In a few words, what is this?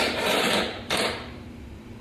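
censor bleep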